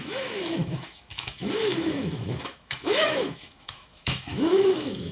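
Hands rubbing and pressing a creased diamond-painting canvas flat on a table, a soft rustling of paper. Over it, four short rising-then-falling voice-like sounds come about once every second and a half.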